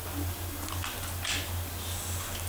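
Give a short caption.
Felt-tip marker drawing lines on paper: a few short scratchy strokes and light taps of the tip, over a steady low hum.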